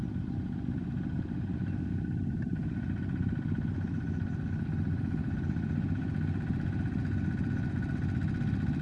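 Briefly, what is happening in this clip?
Several Kubota two-wheel walking tractors pulling loaded trailers, their single-cylinder diesel engines chugging steadily and growing louder as they come closer.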